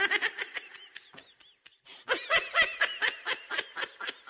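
A high-pitched laugh, a quick run of short ha-has at about five a second. It fades briefly in the middle, then comes back louder.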